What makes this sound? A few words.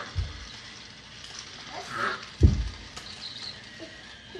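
child voice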